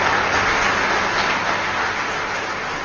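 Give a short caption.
Concert audience applauding after the band's final chord, a dense even clapping that slowly fades away.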